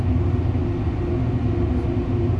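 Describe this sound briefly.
Steady low rumble and hum of an MTR Airport Express train running, heard inside the passenger cabin.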